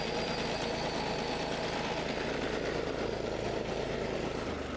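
Single-cylinder engine of an Exmark 21-inch commercial walk-behind mower running steadily with the blade drive disengaged. Its vibration lets the blade slowly creep round, which the mechanic takes as normal for a broken-in single-cylinder mower.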